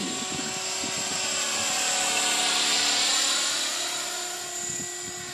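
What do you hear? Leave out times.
Mikado Logo 400 electric RC helicopter in flight, the steady whine of its motor and rotor blades.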